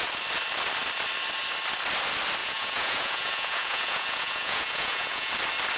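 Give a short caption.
Steady, dense crackling hiss with a few faint high whistling tones: the sped-up ambient sound of a time-lapse recording at a harbour quay.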